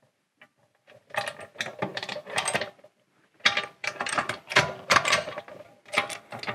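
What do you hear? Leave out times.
Steel lid of a resin-casting pressure pot being seated and its swing-bolt clamps with wing nuts swung up into place.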